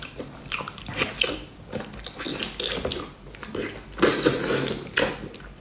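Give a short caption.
Close-up chewing of braised baby octopus: wet mouth smacks and squelches.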